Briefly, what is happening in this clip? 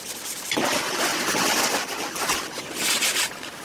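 Paper towel rubbed and wiped over a steel billhook blade during cold bluing, in strokes that start and stop, with a few small clicks.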